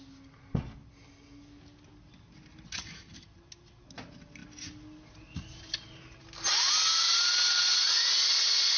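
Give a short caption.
A few small clicks and knocks of parts being handled.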